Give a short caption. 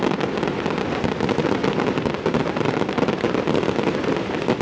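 Fireworks display.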